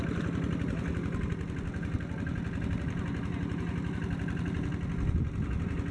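Engine of a pond-draining water pump running steadily with a fast, even low throb. A brief low thump comes about five seconds in.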